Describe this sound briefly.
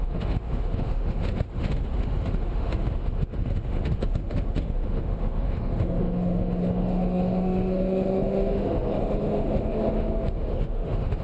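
2007 BMW Z4 M Coupe's 3.2-litre inline-six with an aFe intake, heard from inside the cabin under hard acceleration.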